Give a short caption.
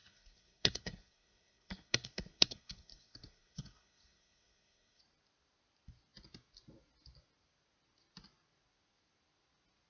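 Computer keyboard keys clicking in short bursts of typing.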